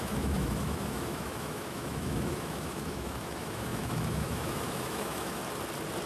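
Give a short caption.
Heavy rain pouring steadily, with thunder rumbling under it.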